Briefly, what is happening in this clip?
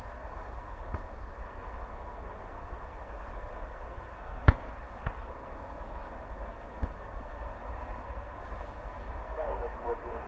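Steady low rumble and distant jet engine noise of an airliner rolling out on the runway after landing. A few sharp clicks break through.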